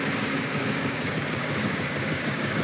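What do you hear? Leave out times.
472 cubic-inch Chrysler Hemi V8 running steadily on an engine stand, unmuffled through open long-tube headers.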